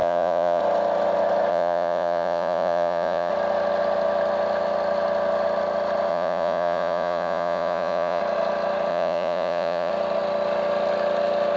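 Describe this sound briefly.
Bedini-style pulse motor running with its rotor spinning, making a steady electrical-mechanical hum.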